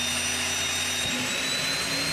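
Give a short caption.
A small gas turbine engine starting: a click.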